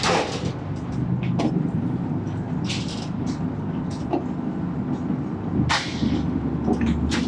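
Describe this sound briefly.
Highway guardrail roll forming machine running: a steady motor and drive hum with frequent metallic clicks and knocks as the punched steel strip feeds through the forming rollers.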